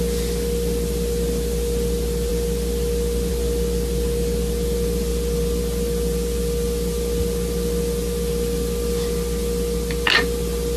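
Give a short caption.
Plastic clicks and snaps from a goggle lens being fitted into the frame of Edge Eyewear goggles, over a steady faint hum.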